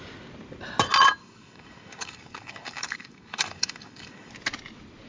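Metal camping cookware being handled: a sharp clink of metal on metal about a second in, then lighter scattered clicks and knocks.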